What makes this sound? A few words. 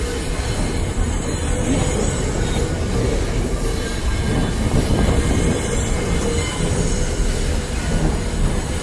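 train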